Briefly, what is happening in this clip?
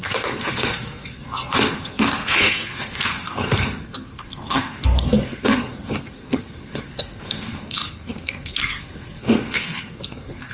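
A person chewing chicken nuggets: faint, irregular crunchy bites and chews in bouts with short pauses.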